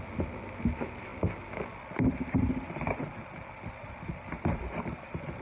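Scissors and fingers working at the taped cardboard box: scattered taps and scrapes, with two sharper knocks about two and four and a half seconds in.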